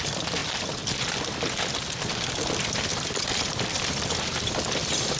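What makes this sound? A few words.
crackling noise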